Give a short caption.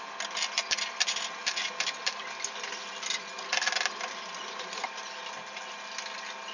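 Water boiling hard in a saucepan on an electric hob.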